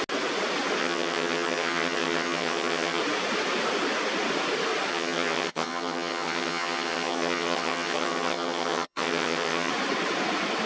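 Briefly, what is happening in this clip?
Water pouring over a small rubber weir, a steady even rush of a small waterfall.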